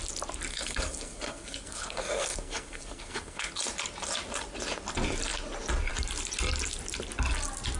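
Close-miked wet squelching of fingers mixing rice into thick curry gravy, then chewing a handful of curry rice with cucumber: sharp wet clicks and mouth smacks repeated throughout.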